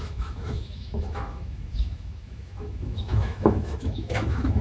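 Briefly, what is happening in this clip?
A microfiber towel being wiped over a painted car fender panel to take isopropyl alcohol off the freshly polished paint. It makes soft, irregular rubbing and handling noises with scattered small knocks over a steady low rumble.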